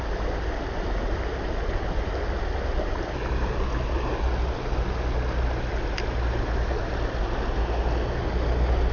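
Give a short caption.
River water flowing over a shallow, rippled stretch: a steady rushing.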